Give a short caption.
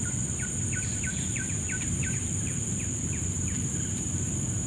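Steady high-pitched insect drone, with a bird calling in fast runs of short repeated notes.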